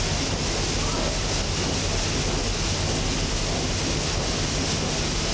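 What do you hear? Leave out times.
Triple-expansion reciprocating steam engine running: a steady, loud mechanical clatter with an even beat over a constant hiss.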